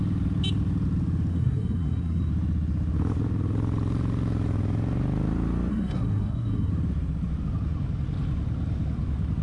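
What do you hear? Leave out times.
Motorcycle engine running steadily under way.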